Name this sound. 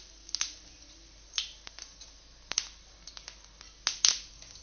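frying spices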